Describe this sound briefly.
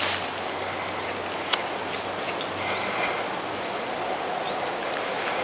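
Handmade knife carving a notch into a wooden stick: quiet scraping of the blade through the wood with a few sharp clicks as cuts bite in, three of them, against steady outdoor background noise.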